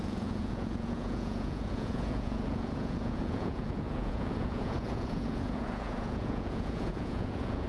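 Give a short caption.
Motorcycle running through a road tunnel in traffic, its engine humming under steady wind rush on the bike-mounted microphone.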